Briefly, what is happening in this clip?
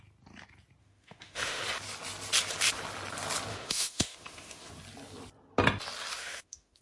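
Close-up kitchen food-preparation sounds in short bursts, cut off abruptly by silent gaps: a metal baking tray handled, baking paper crumpled and crinkled, and a spoon scooping thick sauce onto buns.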